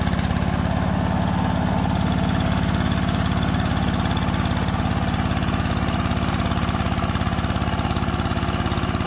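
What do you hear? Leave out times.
Engine of a two-wheel hand tractor with steel mud wheels, running steadily as it ploughs a flooded rice paddy.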